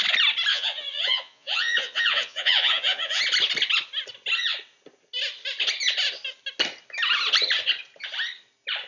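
Squeaky dog toy squeaked over and over in quick runs as a puppy bites and squeezes it, with short pauses between the runs.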